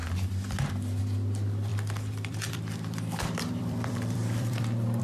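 Clear vinyl zipper cash envelopes in a ring binder being flipped and handled, crinkling, with a few sharp clicks, the loudest right at the start. A steady low hum runs underneath from just after the start.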